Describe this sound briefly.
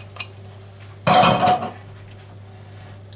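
Kitchen handling sounds: light clicks as ground hazelnuts are shaken from a small plastic chopper cup into a bowl of sauce.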